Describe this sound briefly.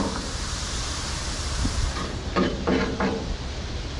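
Thin snapper fillets sizzling in hot olive oil on a flat-top griddle.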